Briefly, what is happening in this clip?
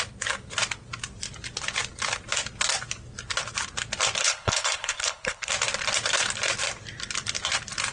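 Rubik's 3x3 speed cube being turned rapidly during a timed solve: fast runs of plastic clicks and clacks as the layers snap round, broken by short pauses while the solver looks at the cube.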